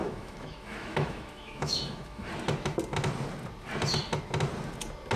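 Handling noise inside an antique reed organ's wooden case: scattered sharp clicks and knocks of wood and metal, the loudest just after the start, another about a second later and one more near the end, with a couple of brief squeaks in between.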